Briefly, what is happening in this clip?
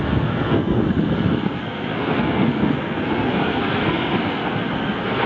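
Rough sea surf breaking and washing over a concrete shore edge, a steady rushing noise.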